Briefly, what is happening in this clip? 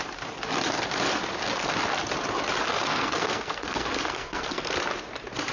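Brown kraft packing paper crumpling and crackling as it is pulled out of a cardboard box and unwrapped by hand, a continuous run of rustles and crinkles.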